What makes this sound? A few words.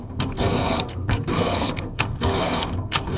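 file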